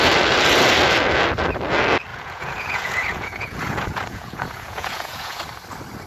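Strong wind rushing over the microphone, cutting off suddenly about two seconds in. After that comes a quieter rush of movement over packed snow with faint scrapes.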